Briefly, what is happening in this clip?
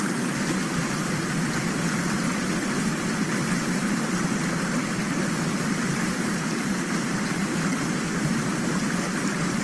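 Recorded rain: a steady, even hiss of falling water with no single drops standing out.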